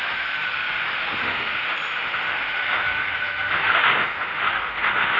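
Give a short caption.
Bicycle coasting down a steep street: steady wind and tyre hiss.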